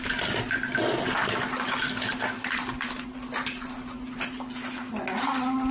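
Small die-cast metal toy cars clinking and clicking against each other as they are picked up and set down in rows, in short irregular clatters over a steady low hum.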